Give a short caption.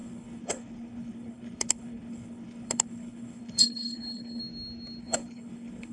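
Small metallic clicks and clinks of hands and tools refitting the fuel injectors on a car engine.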